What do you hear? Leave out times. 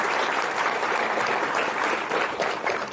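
Audience applauding with many hands clapping together. The applause holds steady.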